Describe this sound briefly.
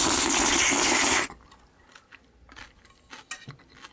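Close-miked eating with no talk.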